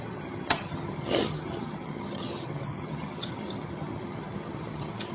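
A person eating from a ceramic bowl with a metal spoon: a sharp clink of the spoon on the bowl under a second in, a short breathy sniff soon after, then faint chewing and light spoon taps over a steady low hum.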